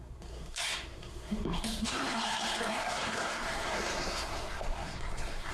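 Loud rushing water. A couple of short knocks about a half and one and a half seconds in, then a dense rush that builds toward the end.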